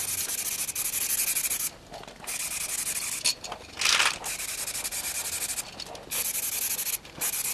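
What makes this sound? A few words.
spray can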